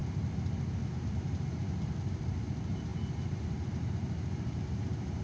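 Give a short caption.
Steady low rumble of engine and tyre noise inside a vehicle cruising at highway speed.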